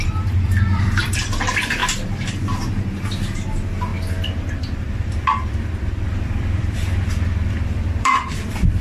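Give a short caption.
Milk and coconut milk pouring in a thin stream into a stainless steel pan, splashing and dripping into the liquid already there, over a steady low hum.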